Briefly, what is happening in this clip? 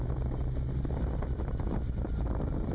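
Motorcycle engine running under way, heard through heavy wind buffeting on a bike-mounted camera's microphone.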